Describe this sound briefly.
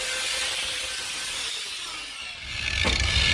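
Parkside PWS 125 E4 angle grinder with a grinding stone, lifted off the steel and winding down.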